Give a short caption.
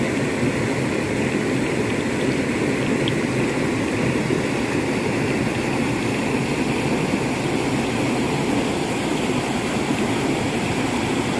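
Steady rushing of a small rocky creek.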